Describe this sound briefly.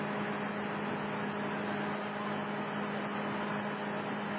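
Loud, steady industrial machinery noise: a constant low hum over a dense hiss.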